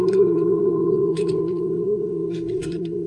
Allée de la La Chartreuse, Neuville-sous-Montreuil, France - Neuville sous Montreuil - Angélus - volée
Neuville sous Montreuil
Clocher de la chartreuse de Neuville
Angélus - volée